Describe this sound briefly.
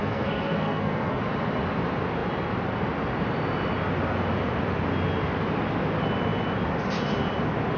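Steady freeway traffic noise: a continuous wash of tyre and engine sound from many cars and trucks passing.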